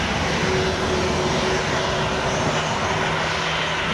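Airliner engines running with a steady, even rush of noise and a faint held hum underneath.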